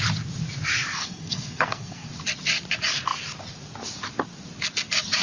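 Kitchen knives and a cleaver cutting and scraping fresh banana-tree stems: a string of short, crisp slicing and stripping sounds as the layers are cut through, over a low steady hum.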